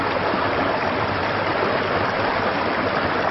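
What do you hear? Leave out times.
Waterfall's falling water making a steady, even rushing sound.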